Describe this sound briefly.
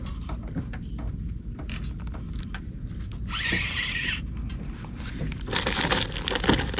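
A spinning reel and rod being worked during lure fishing.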